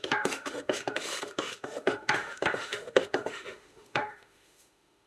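Slotted wooden spoon knocking and scraping against a stainless-steel mixing bowl in quick, uneven strokes as flour is stirred into a wet batter, each knock leaving a slight metallic ring. The stirring stops about three seconds in, with one last knock a second later.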